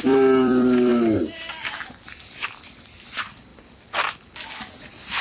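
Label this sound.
ox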